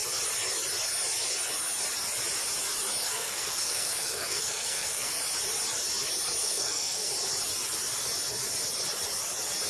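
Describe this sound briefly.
RC jet's model turbine engine running steadily in flight, heard from a camera on the airframe: a loud, steady high-pitched whine over heavy wind rush.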